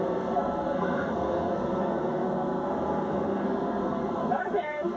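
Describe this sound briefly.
Young people's voices chattering indistinctly over a steady drone.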